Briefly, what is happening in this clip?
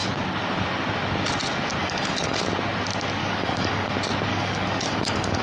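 Lutino budgerigar feeding at a plastic seed dish: scattered small sharp clicks and cracks of beak on seed and dish at irregular intervals, over a steady hiss and low hum.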